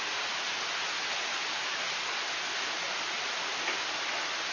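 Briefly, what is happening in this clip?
A steady rushing hiss throughout, with three faint knife taps on a wooden cutting board as a raw greenling fillet is sliced for sashimi.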